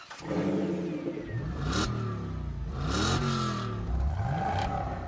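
Car engine revving, its pitch rising and falling several times, with two loud whooshes about two and three seconds in.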